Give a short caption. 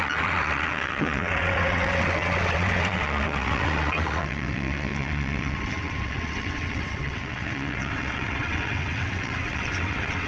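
Diesel farm tractor engine running steadily as it hauls a heavily loaded sugarcane trolley, a continuous low drone.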